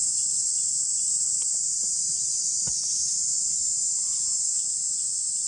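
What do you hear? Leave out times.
Steady high-pitched chorus of insects in a forest.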